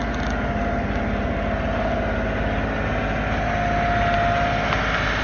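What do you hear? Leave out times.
Honda Acty HA4 4WD kei truck's small three-cylinder engine idling steadily. The sound grows slowly louder.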